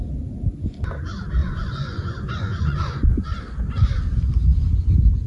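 Crow cawing: a run of about six caws roughly half a second apart, starting about a second in, over a low steady rumble.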